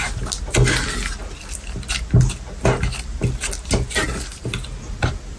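Silicone spatula stirring a thick chocolate mixture in a stainless steel saucepan: faint, irregular scrapes and soft squelches, with a couple of louder taps of the spatula against the pan.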